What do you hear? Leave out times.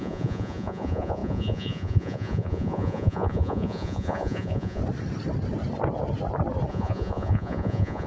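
Road traffic and wind buffeting the microphone while riding in a moving vehicle among scooters, a steady rumbling drone.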